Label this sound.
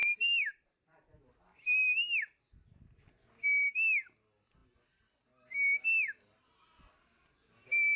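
whistling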